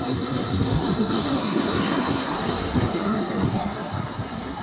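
Bombardier Flexity 2 tram running past close by and pulling away: wheels rumbling on the rails with a few low thumps, under a high steady squeal that is strongest about one and a half seconds in. The sound fades as the tram moves off.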